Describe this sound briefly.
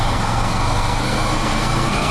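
Kawasaki motorcycle engine running steadily at low road speed.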